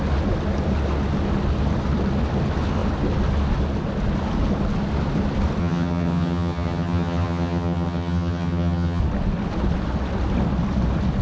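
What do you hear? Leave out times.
Bass boat's outboard motor running steadily under way, a constant low drone mixed with the rush of water along the hull and wind on the microphone.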